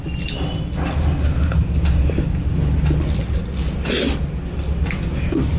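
Mouth sounds of someone eating rice and fish curry by hand: chewing with a few short smacks, the loudest about four seconds in, over a steady low hum.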